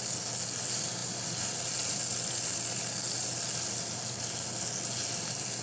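Cherry tomatoes frying in olive oil in a small nonstick pan, a steady high sizzle.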